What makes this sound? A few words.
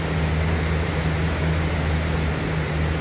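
ski ergometer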